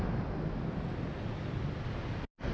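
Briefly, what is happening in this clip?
Steady rushing roar of a large waterfall close by.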